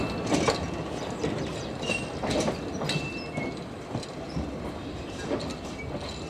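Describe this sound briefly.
A narrow-gauge train's wheels clicking and knocking irregularly over the rail joints, fading as the train moves away.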